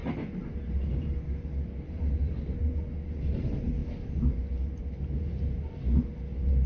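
Steady low rumble of a moving commuter train heard from inside the carriage: wheels running on the track, with a faint constant hum above it.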